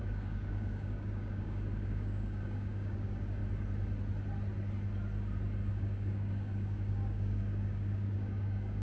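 Open-front refrigerated display chiller running: a steady low hum with a faint airy hiss from its fans.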